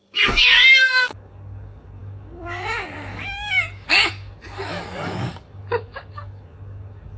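A cat gives one loud, drawn-out meow about half a second in, followed by quieter wavering cat calls that rise and fall in pitch over a low steady hum.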